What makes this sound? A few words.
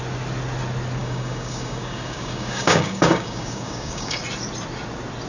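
rocker cover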